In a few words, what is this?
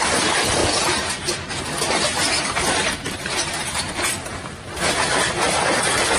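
aluminum foil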